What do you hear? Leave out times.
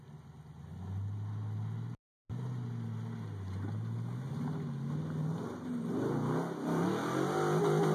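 Rock buggy's LS1 V8 engine revving in repeated bursts as it works up a steep rock ledge, its pitch climbing and dropping.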